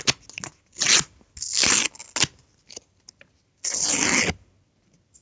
Sound effects > Objects / House appliances
Paper Rip and Stick
Sound of different paper ripping and crumples and sticky noises too. Recorded for infographics with text sliding in and out in grungy style.
book, close, crumple, cut, foley, grunge, infographic, magazine, newspaper, noise, page, paper, rip, ripping, rough, rustle, sheet, shuffle, stick, tear, tearing, text, texture, up